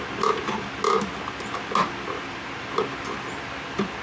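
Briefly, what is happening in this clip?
Irregular clicks and taps as stiff solid-copper 14/2 Romex wires are pulled aside and pushed back into a plastic outlet box, with no steady rhythm.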